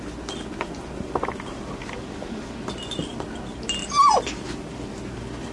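Eight-week-old Doberman puppies wrestling over a chew toy, with faint scuffling and ticks; about four seconds in, one puppy gives a single short yelp that falls in pitch.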